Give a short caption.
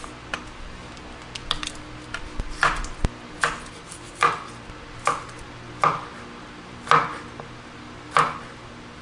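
A stainless cleaver chopping garlic cloves and a red onion on a bamboo cutting board, each stroke a sharp knock of the blade on the wood.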